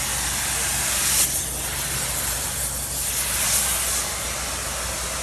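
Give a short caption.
Gas preheating torch hissing steadily as it heats the tram rail ends inside a thermite-weld mould.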